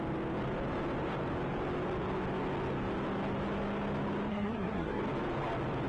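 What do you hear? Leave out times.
Subaru Impreza rally car's engine running hard on a rally stage.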